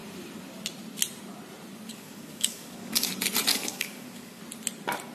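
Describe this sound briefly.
Small sharp clicks and clinks of lead airgun pellets as fingers pick them from a metal pellet tin and push them one at a time into a rotary PCP magazine.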